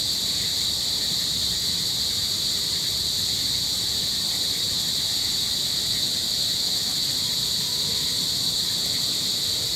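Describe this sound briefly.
Steady evening chorus of insects, an even, unbroken high-pitched trill, with a few faint chirps below it.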